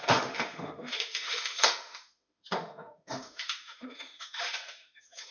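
Plastic packaging bag crinkling and rustling as a model-engine muffler is pulled out of it, with two sharp clacks of metal set down on a cutting mat. The rustling comes in several bursts and stops about a second before the end.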